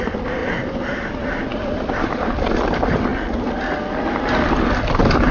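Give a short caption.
Mountain bike riding on a dirt and gravel trail: tyres rolling over loose ground and wind rumbling on the camera microphone, with a steady buzz from the bike.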